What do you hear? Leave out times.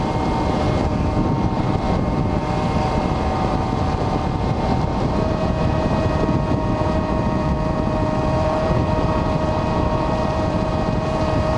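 Onboard sound of an Airfield Extreme Surfer 2400mm RC glider in flight: its electric motor and propeller whining steadily over a heavy rumble of wind on the camera microphone.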